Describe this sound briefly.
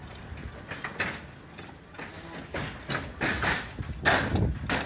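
Narrow-gauge (2 ft 3 in) railway goods wagons rolling slowly past.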